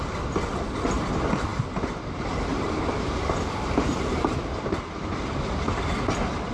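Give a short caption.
Vintage steam-hauled passenger train running, heard from a carriage: a steady rolling rumble of wheels on the rails with clickety-clack over the joints.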